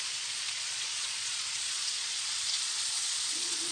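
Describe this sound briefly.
Balls of grated cassava deep-frying in hot oil in a pan, with a steady sizzle.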